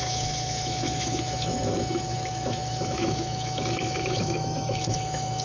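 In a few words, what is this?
water pump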